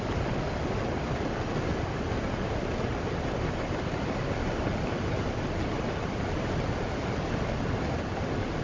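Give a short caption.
Steady rushing, water-like noise of slurry being pumped in an industrial sump by a heavy-duty submersible slurry pump.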